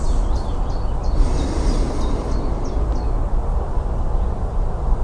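Wind rumbling on the microphone, with small birds chirping now and then and a short burst of high birdsong about one and a half seconds in.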